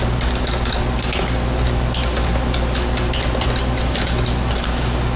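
Typing on a computer keyboard: a run of light, irregular key clicks, over a faint low steady hum.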